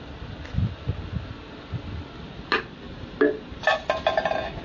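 A ping pong ball bouncing twice with sharp taps, then dropping into a small metal cup, where it rattles and clinks with a short metallic ring.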